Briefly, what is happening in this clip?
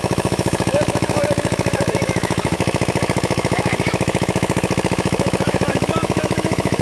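Small diesel engine of a tubewell pump set running steadily with a rapid, even chugging, driving the pump that feeds water through the delivery pipe.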